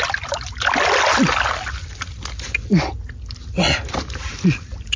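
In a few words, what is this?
water splashing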